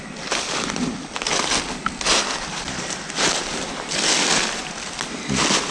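Footsteps crunching through thick dry leaf litter at a walking pace, with a sharp click about five seconds in.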